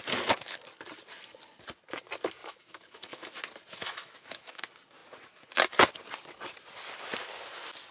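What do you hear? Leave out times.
Cardboard shipping box being torn open: tape and cardboard ripping and scraping.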